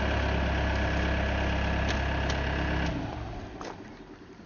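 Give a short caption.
Gehl skid steer loader's engine idling steadily.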